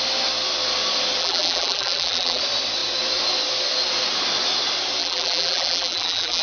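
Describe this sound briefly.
Parrot AR.Drone quadcopter hovering, its four electric motors and propellers making a steady high whine.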